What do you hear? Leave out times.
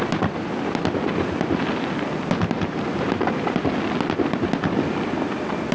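Fireworks display: aerial shells bursting in rapid succession, a continuous run of booms and sharp cracks with no break.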